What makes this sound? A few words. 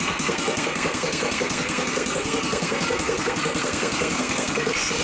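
small engine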